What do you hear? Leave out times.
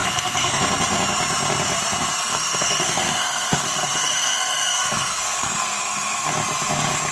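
Electric hand mixer running, its motor whine wavering in pitch as the beaters work flour into the batter.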